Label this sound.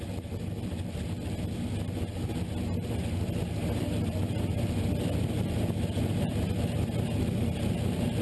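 car engine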